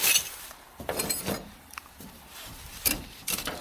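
Plastic rubbish bags rustling and crinkling as they are handled and shifted, in a few short bursts.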